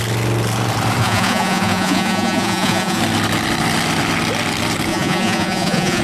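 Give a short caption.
Monster truck engines running hard and revving while the trucks spin in dirt.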